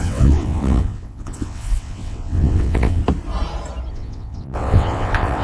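Handling of a car rooftop tent's fabric cover as it is pulled open, with rustling and a few light clicks and knocks over a steady low rumble. The sound changes abruptly near the end.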